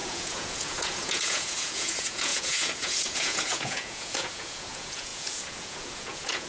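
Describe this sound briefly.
Baby hedgehogs lapping milk from a shallow dish.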